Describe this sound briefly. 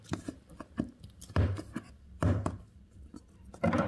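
Yellow plastic packing tape being torn and peeled off a cardboard box.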